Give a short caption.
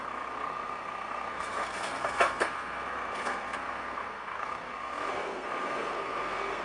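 Komatsu PC71-7 excavator's diesel engine running steadily with a constant whine, while the boom and arm are worked.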